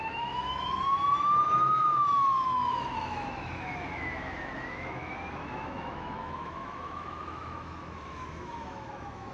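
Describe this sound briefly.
Emergency-vehicle siren wailing.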